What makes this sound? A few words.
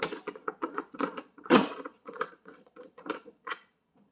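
ratchet wrench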